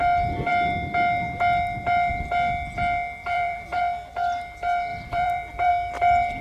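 Railway level-crossing alarm ringing, a repeated bell-like tone struck a little over twice a second, starting abruptly near the start, over a low rumble.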